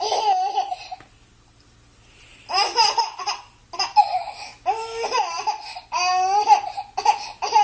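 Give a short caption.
Baby laughing in repeated bursts of high-pitched laughter.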